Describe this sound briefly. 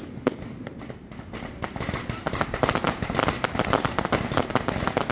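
Fireworks display: a dense, continuous run of sharp bangs and crackling as aerial shells and rising comets burst overhead, with a low rumble under it.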